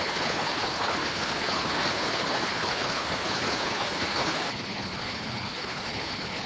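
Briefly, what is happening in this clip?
Steady rush of flowing water from a creek or waterfall. Its tone and loudness change abruptly several times.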